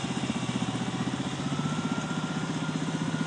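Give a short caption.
Small garden tractor engine running steadily while plowing, a close, even drone.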